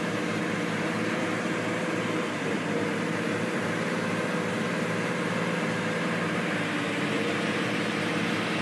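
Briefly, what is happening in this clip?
Heavy diesel engines running steadily under load as a farm tractor tows a motor grader through mud on a cable.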